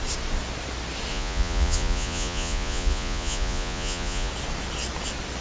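HB graphite pencil strokes scratching on drawing paper while shading: short, quick strokes in irregular runs with brief pauses between them.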